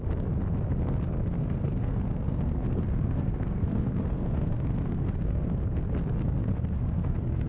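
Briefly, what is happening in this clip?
Steady, loud wind rumble buffeting the microphone of a camera on a moving vehicle, with a faint engine hum beneath it.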